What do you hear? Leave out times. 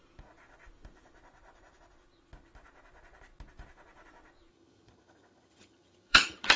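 Caran d'Ache Pablo dark grey coloured pencil scratching lightly on drawing paper in short strokes, coming in spells.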